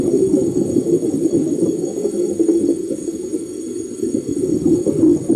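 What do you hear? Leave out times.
Underwater sound picked up by a camcorder in its housing: a low, steady rushing noise that steps abruptly louder or quieter a few times.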